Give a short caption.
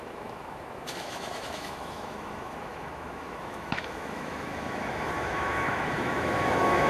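Boeing 777-200 airliner's twin turbofan engines at takeoff thrust as it climbs out over the listener.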